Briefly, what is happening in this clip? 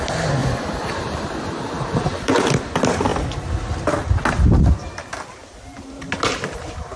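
Skateboard wheels rolling on concrete, with repeated sharp clacks and clatter of the board hitting the ground.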